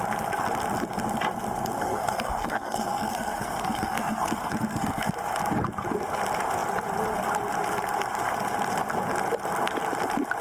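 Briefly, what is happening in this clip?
Muffled underwater sound picked up by a camera held below the surface: a steady droning hum with water noise and small crackles.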